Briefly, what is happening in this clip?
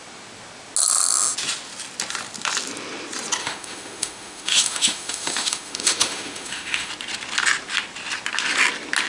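Plastic candy-kit tray and its card packaging handled, with crinkling and a quick run of small clicks.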